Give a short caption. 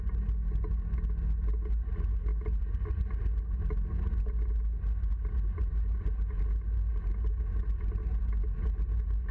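Honda Civic race car's four-cylinder engine heard from inside the cabin, running steadily at low revs under a heavy low rumble.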